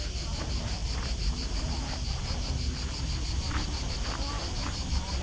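Insects chirring in a rapid, even pulse high in pitch, over a steady low rumble and faint far-off voices.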